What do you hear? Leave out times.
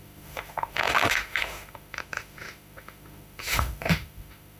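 A crumpled foil pouch being crinkled and crushed in a hand.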